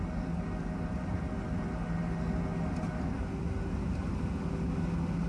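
Jet airliner cabin noise while taxiing: the engines at idle thrust heard from inside the cabin, a steady hum with a constant low drone over a rumble.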